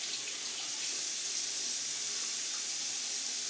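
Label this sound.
water tap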